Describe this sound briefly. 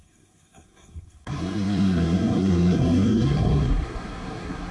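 A sleeping dog snoring loudly. There are two long, drawn-out snores with a low, wavering tone.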